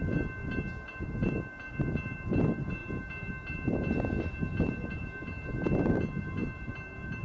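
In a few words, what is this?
level crossing bell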